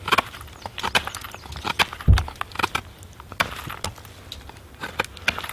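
A knife shaving and scraping the cut end of a resinous pine branch in short, irregular strokes, about one or two a second. One low thump a little past one and a half seconds in is the loudest sound.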